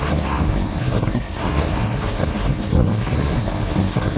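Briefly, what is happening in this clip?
Diesel engine of a loaded logging truck running under load as the truck drives through deep mud.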